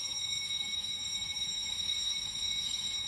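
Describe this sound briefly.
Fire alarm bell ringing loudly and continuously, set off by a smoke detector during an alarm test.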